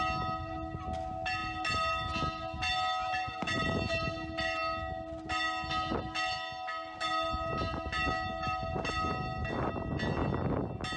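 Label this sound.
church bell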